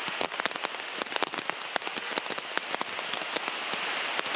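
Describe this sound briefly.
Heavy rain pouring steadily.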